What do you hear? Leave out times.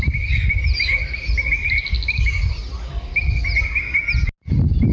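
Insects chirping in steady, fast-pulsed trills, with a few bird calls above them, over a loud low rumble.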